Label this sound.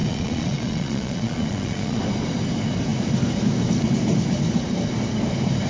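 freight train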